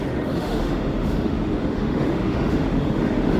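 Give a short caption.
R46 subway train pulling out of a station: the motor whine rises as it speeds up, with wheel squeal and a dense rumble in the tunnel.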